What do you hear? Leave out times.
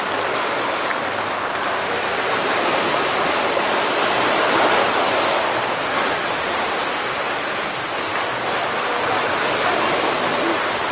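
Ocean waves washing onto the beach.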